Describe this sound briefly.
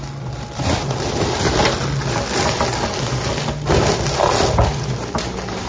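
Thin plastic slow-cooker liner crinkling and rustling as it is spread over the rim of a crock pot and smoothed down.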